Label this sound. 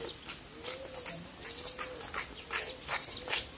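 birds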